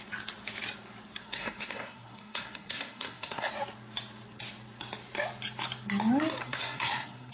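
A spoon clinking and scraping against metal many times in quick, irregular strokes as green chilies are scooped out and added to a pot of chili.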